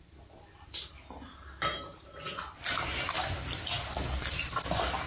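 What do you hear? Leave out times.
People eating.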